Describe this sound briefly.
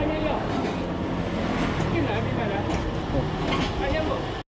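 Steady roadside traffic noise with indistinct voices in the background.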